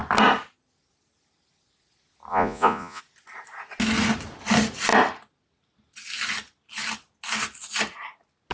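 A kitchen knife slicing through king oyster mushrooms and then an onion on a wooden cutting board, in several groups of short strokes, some ending in a sharp knock of the blade on the board. A soft steady hiss starts near the end.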